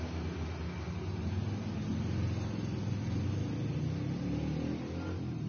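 A motor vehicle engine running steadily, swelling a little in the middle.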